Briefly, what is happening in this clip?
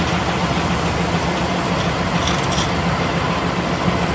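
Tractor engine running steadily under load while a tractor-mounted SP61 road-shoulder milling machine grinds into the verge soil.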